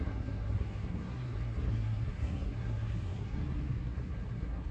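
Street traffic noise: a steady low rumble of passing motor vehicles. A heavier engine hum comes up about a second in and fades again after about four seconds.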